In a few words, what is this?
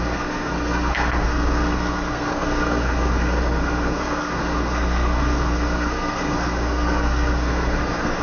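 room hum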